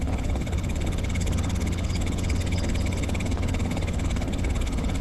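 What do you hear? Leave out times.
Robinson R22 helicopter in cruise, heard from inside the cockpit: the steady, loud drone of its two-blade main rotor and piston engine over a constant low hum.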